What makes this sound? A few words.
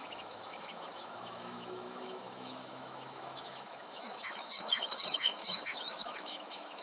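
bird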